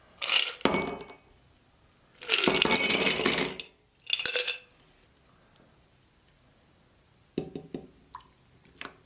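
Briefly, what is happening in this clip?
Ice cubes rattling and clinking into a glass tumbler from a glass pitcher, in several loud clattering bursts.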